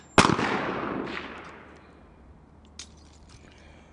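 A single shot from a .410 Thompson Contender single-shot pistol, its report fading away over about a second and a half. Later come two faint clicks as the break-open action is worked to reload.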